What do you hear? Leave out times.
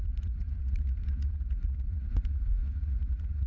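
Jeep Patriot driving along a wet dirt road: a steady low rumble of tyre and road noise, with scattered small ticks throughout.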